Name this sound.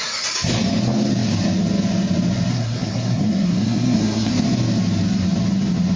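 truck exhaust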